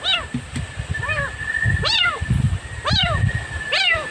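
A cat meowing over and over: short calls that rise and fall in pitch, about one a second. A steady high-pitched whine sounds in the background.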